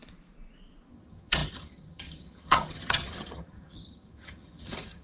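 A few sharp knocks and clicks as small objects are handled, three louder ones near the middle.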